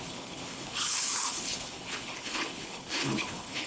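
Crunching bites and chewing of lightly breaded tempura shrimp, the loudest crunch about a second in.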